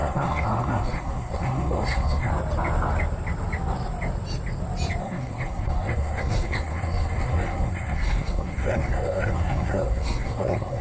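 Bush quail calling faintly: a string of short, sharp chirps, joined in the second half by a run of brief, clear low whistled notes.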